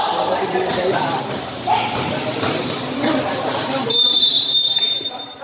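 Referee's whistle, two short high-pitched blasts about four seconds in, stopping play. Voices and court noise run beneath it.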